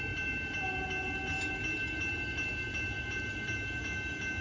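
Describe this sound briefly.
Siemens Nexas electric suburban train running along the platform as it pulls out. A low rumble of the carriages rolling past sits under a steady high-pitched whine of several held tones.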